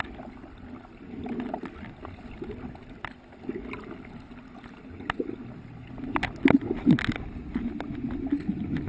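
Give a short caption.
Muffled underwater sound picked up by a submerged camera: water gurgling and sloshing around the microphone.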